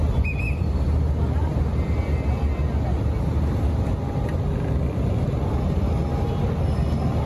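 Loud, steady outdoor traffic noise with a low engine hum underneath.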